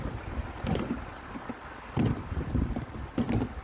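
Wind and handling noise on a phone microphone held against a fabric hoodie, with rustling and several sharp bumps, the loudest about two seconds in and another near the end.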